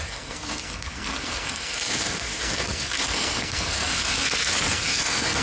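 Snowshoe footsteps crunching on a packed snow trail, with a pulk sled sliding over the snow. The crunching grows louder about one and a half seconds in.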